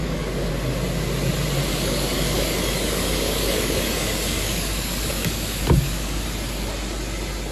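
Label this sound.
car wash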